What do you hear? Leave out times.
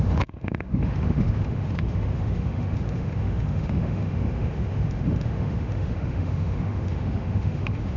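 Heavy rain falling steadily, a dense hiss over a low rumble, with occasional sharp ticks of drops striking nearby.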